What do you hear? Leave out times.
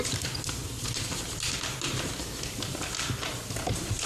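Sheets of paper being handled and turned close to a microphone: rustling with scattered short crinkles and clicks.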